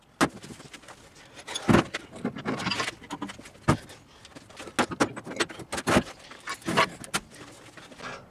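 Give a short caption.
Metal clunks, scrapes and rattles as the table of a Startrite bandsaw is lifted off the machine.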